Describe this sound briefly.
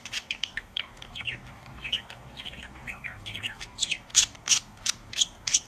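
Budgerigars chattering.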